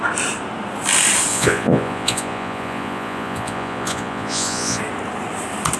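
A few scattered keystrokes on a computer keyboard and mouse clicks: short, sharp clicks spaced irregularly over a low background hiss.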